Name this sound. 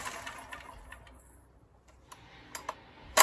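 generator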